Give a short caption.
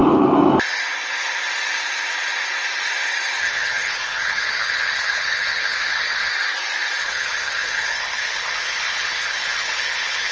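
Propane burner flame firing into a furnace chamber.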